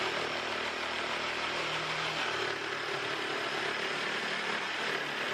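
Jigsaw sawing through a wooden board, a steady cutting noise that starts abruptly and holds level.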